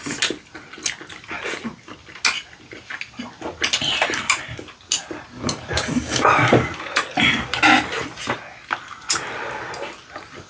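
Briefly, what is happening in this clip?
Two people eating chewy tteokbokki rice cakes: wet chewing and slurping, with chopsticks clicking against the dishes.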